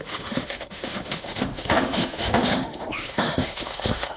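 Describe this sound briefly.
A cardboard box being handled at close range: rustling, scraping and sharp knocks at irregular moments.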